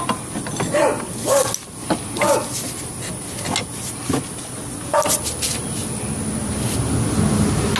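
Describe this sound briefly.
Steel lift-kit brackets and hardware clicking and knocking against each other and the golf cart's rear axle as they are fitted by hand: a scattering of sharp single clicks.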